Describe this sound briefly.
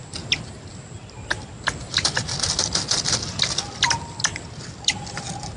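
Hawk chicks and a rufous treepie at a nest.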